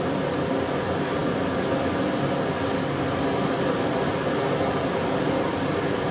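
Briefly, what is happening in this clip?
LG direct drive front-load washer filling: water running into the drum through the fill valve, a steady even rushing hiss.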